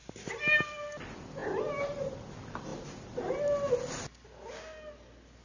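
Seal point Ragdoll cat meowing four times, each call about half a second long.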